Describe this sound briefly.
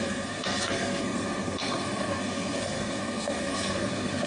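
Diced potatoes sizzling faintly in oil in a terracotta pot while a wooden spatula stirs them, with a few scattered light clicks of wood against the potatoes and the pot.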